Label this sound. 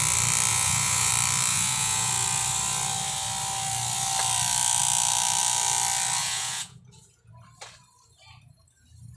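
hair clippers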